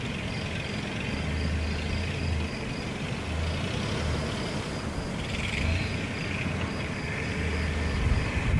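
Insects chirping in a fast, even pulse, with a faint low rumble coming and going from the Dacia Duster SUV creeping along a dirt track.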